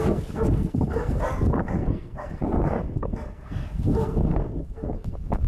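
Dogs playing close together, giving short, repeated yelping calls over dense low scuffling noise.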